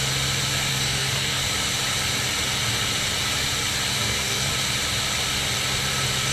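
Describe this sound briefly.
Cirrus SR22's six-cylinder piston engine and propeller running steadily in flight, a constant low drone with a strong rush of wind over it.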